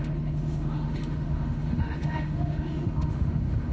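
Motorboat engine running with a steady low hum, under the chatter of several people's voices.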